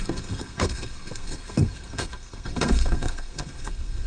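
Scattered knocks and metallic clatter of fishing gear and footsteps on a boat deck, the loudest knock about a second in, as a landing net is grabbed during a fish fight.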